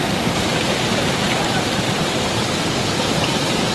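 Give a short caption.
Rushing water of a small waterfall and its stream pouring over and around rocks.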